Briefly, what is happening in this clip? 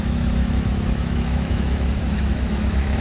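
Steady low rumble and hiss of outdoor background noise.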